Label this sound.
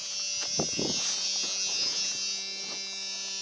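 engine starter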